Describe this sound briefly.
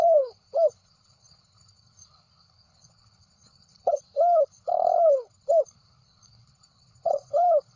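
Spotted dove cooing.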